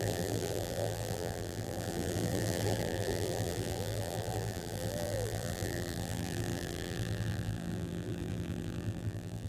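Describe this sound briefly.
ATV engine idling steadily close by.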